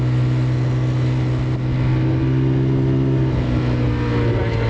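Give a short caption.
Four-wheel ATV engine running while being ridden.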